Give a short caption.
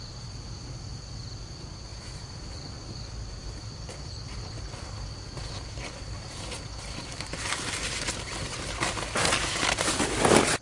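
Insects trilling steadily on two high pitches, with scattered light clicks and rustles.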